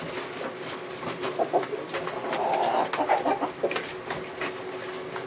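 Domestic chickens clucking in a coop, in short scattered calls, mixed with light clicks and scratches, over a faint steady hum.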